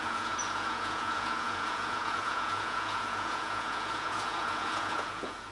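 Metal lathe running steadily, spinning a quarter-inch stainless steel piston rod while an aluminium lap charged with diamond lapping compound is worked along it. The running dies away about five and a half seconds in.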